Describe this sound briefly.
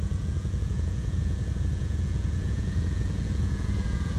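Kawasaki KVF 750 Brute Force ATV's V-twin engine idling steadily while the quad stands still.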